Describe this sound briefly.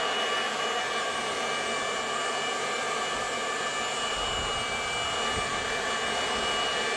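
Milwaukee M18 cordless electric leaf blower running at full speed: a steady whine over the rush of air.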